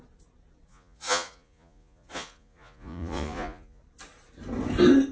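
Kitchen handling noises: two sharp knocks, then sliding, rattling sounds that grow louder near the end.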